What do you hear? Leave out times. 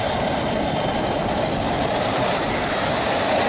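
Small model jet turbine engine running steadily: a loud, even rush with a high whine that drifts slightly up and down in pitch.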